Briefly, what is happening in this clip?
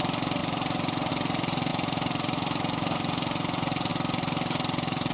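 Hydraulic log splitter machinery running steadily while logs are split.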